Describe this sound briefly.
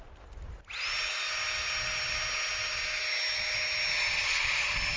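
Small electric air pump running steadily with a high whine as it inflates a Therm-a-Rest NeoAir Topo Luxe sleeping mat through a valve adapter.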